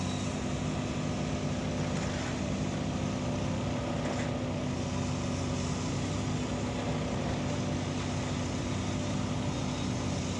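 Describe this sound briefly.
Heavy demolition machine's engine running steadily, with a few sharp knocks spread through it.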